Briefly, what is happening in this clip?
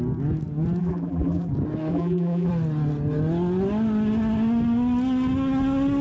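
Rally car engine driven hard, its pitch rising and falling with throttle and gear changes.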